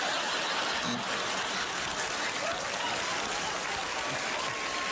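Studio audience applauding and laughing after a punchline, a steady wash of clapping throughout.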